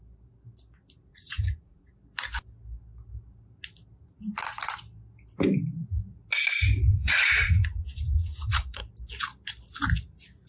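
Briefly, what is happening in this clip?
Slime being stretched and squeezed by hand: irregular crackles and squelching pops, in short bursts with quiet gaps between.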